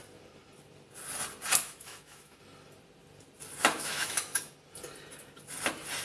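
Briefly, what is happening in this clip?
Cleaver cutting raw pork belly into cubes on a wooden cutting board: short groups of blade knocks on the wood.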